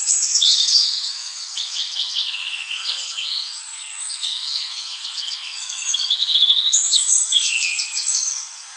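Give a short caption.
A songbird singing.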